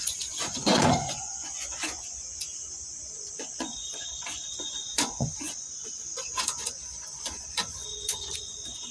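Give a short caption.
Scattered clicks and knocks of metal parts being handled as a power amplifier's channel module, an aluminium heatsink with its circuit board, is fitted back into the steel chassis.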